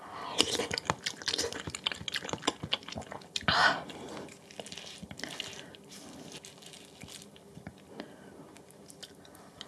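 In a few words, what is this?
chewing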